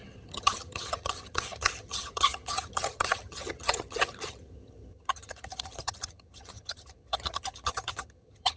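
Strip of duct tape pressed onto and peeled off the magnets of an e-bike hub motor's rotor to pick up sanding dust: quick sticky crackles, about five a second, in several runs with short pauses.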